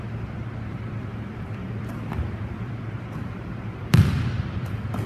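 One sharp smack of a volleyball about three-quarters of the way through, echoing around a gymnasium, with a few fainter ball touches around it. Under it runs a steady low hum.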